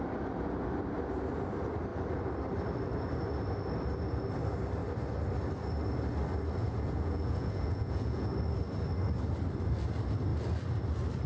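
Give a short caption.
A Class 92 electric locomotive and its long freight train of bogie tank wagons rolling close past, with a steady rumble and clatter of steel wheels on the rails.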